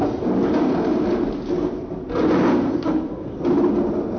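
Loud rubbing and knocking handling noise on the camera's microphone as it is picked up and carried about, with a stronger surge about two and a half seconds in.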